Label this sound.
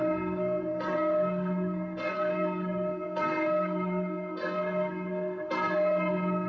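bell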